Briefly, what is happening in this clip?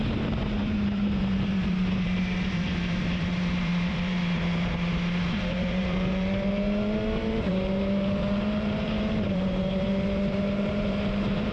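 Motorcycle engine running steadily at road speed, its pitch drifting gently up and down, over a constant rush of wind and road noise.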